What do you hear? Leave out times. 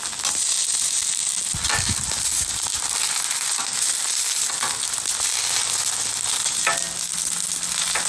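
Roma tomatoes, onion and jalapeños sizzling in avocado oil on a hot stainless steel flat-top griddle. Scattered clicks and scrapes come from a metal knife and spatula against the steel as the vegetables are cut and turned.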